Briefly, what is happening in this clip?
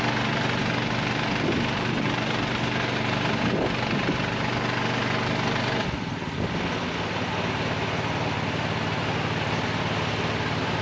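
Engine running steadily with a fast, rattling hum.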